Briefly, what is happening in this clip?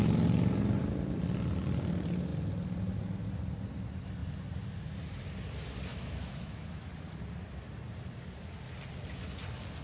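Motorcade vehicles passing close by on a wet road: engine noise and tyre hiss on wet pavement. The sound builds to its loudest as a sheriff's patrol car goes past.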